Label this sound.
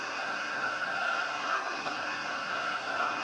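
loader engine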